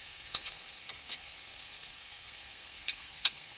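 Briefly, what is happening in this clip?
Egg-dipped bread slices frying in melted margarine in a wok: a steady, fairly faint sizzle with scattered sharp pops and crackles from the spitting fat.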